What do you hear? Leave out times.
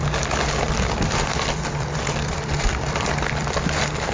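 Plastic courier mailer and plastic shopping bag being handled and opened, crinkling and rustling irregularly with a few sharper crackles and tears. A steady low hum runs underneath.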